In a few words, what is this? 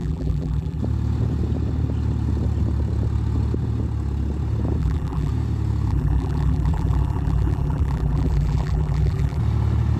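tractor engine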